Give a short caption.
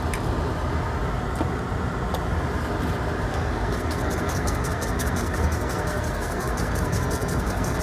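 Rapid, scratchy scrubbing and wiping on a circuit board, cleaning flux off freshly soldered connector pins.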